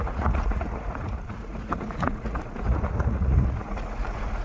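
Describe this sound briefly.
Mountain bike riding fast down a dirt trail: wind rumbling on the microphone, with the bike rattling and knocking over bumps.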